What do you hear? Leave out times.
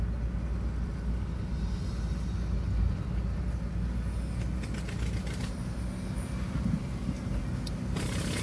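Steady low engine and road drone of a vehicle, heard from inside a car following a motorcycle.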